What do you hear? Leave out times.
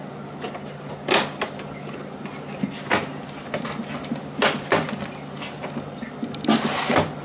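Sharp, irregular clicks and taps of an HP 15-ay007nl notebook's plastic chassis being fitted back together.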